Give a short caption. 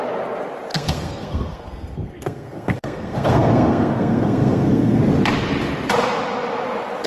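Skateboard wheels rolling across a skatepark floor in two long runs, with several sharp clacks and thuds of the board hitting the ground.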